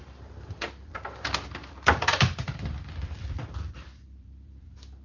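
Dried laundry being pulled out of a tumble dryer drum by hand: fabric rustling and scraping over the door rim, with a cluster of louder knocks and rustles about two seconds in, then it goes quiet.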